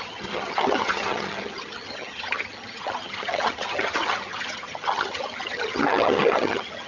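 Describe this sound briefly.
Shallow water splashing, sloshing and dripping as a hippo wades and crocodiles feed and shift in the pool.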